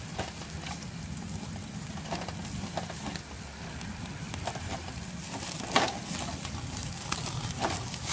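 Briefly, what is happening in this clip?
Steak and bacon-wrapped brats sizzling over a charcoal fire, with fat crackling and popping at irregular moments.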